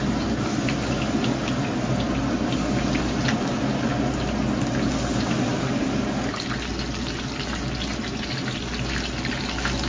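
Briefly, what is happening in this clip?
Battered smelt deep-frying in a wok of hot oil: steady sizzling with fine crackles as the ice-chilled batter fries.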